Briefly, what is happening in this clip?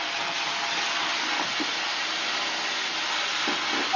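Electric hand mixer running steadily, its beaters whipping cream in a bowl.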